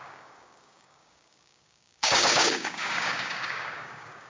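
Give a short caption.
French Hotchkiss strip-fed machine gun in 8mm Lebel firing.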